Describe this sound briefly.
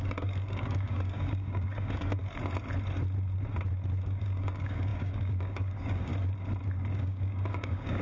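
Steady low rumble of riding noise from a moving bicycle, picked up by a camera mounted on the seat post: wind on the microphone and road vibration from the tyres on asphalt, unchanging throughout.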